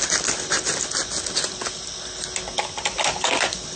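Soft rustling and light clicks of packaging being handled, with a quick run of clicks about three and a half seconds in.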